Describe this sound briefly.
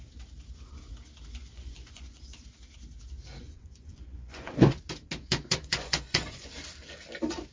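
Flour being sifted by hand through a round wooden-rimmed sieve.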